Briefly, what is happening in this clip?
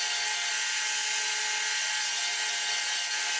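Rikon benchtop disc sander running steadily, with a cast resin pen blank in a truing jig pressed against the spinning sanding disc to square its ends.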